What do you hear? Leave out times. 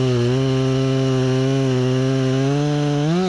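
Gasoline chainsaw cutting through a felled tree trunk near its stump.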